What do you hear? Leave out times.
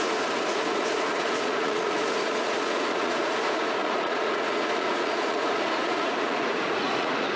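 High-reach demolition excavator, a KMC 400 built on a Hitachi 350, running steadily as its long boom lifts the demolition attachment: a dense mechanical din from engine and hydraulics.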